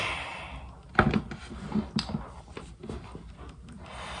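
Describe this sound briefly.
Plastic action figure being handled and set down on a tabletop: soft rustling.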